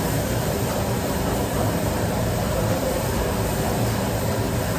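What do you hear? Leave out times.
Steady rumbling rush of a commercial kitchen's ventilation, the extractor hood fans running with a low hum underneath.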